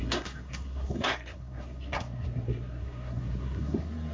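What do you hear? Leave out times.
An engine running steadily at a Bofors FH-77B howitzer, with a series of sharp knocks and clanks.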